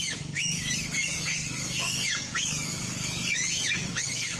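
Monkeys screaming in the trees: overlapping high-pitched squealing calls that bend up and down in pitch, one after another with short gaps.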